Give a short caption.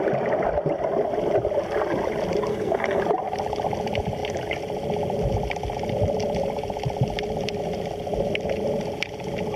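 Muffled underwater sound picked up by a camera held beneath the sea surface: a steady hum with water noise and scattered faint clicks and crackles.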